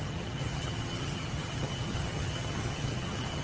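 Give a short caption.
Steady rain falling, with the low hiss and rumble of traffic on the wet road below.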